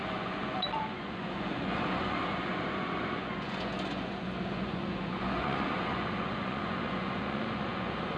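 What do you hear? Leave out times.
Diesel engines running steadily: an excavator's engine heard from inside its cab, with a concrete mixer truck running alongside as it feeds concrete into the excavator's bucket.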